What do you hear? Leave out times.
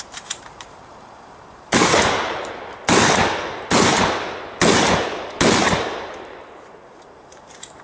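Shotgun fired in quick strings: about fifteen shots in clusters.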